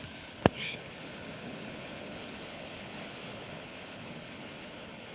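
Two sharp clicks about a second apart, close to the microphone, then a steady low hiss.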